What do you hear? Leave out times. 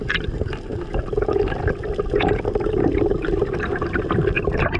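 Muffled underwater water noise picked up by a diving camera.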